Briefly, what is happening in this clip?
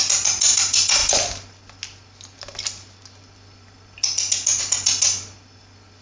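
A young sparrow bathing in a shallow dish of water, beating its wings in the water.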